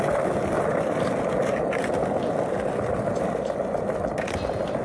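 Skateboard wheels rolling over stone paving tiles, a steady rumble, with a couple of sharp clacks about two seconds in and near the end.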